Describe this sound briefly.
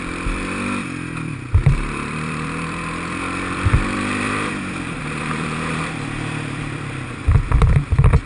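Honda FourTrax ATV's single-cylinder four-stroke engine running under way, its pitch rising and falling with throttle and speed.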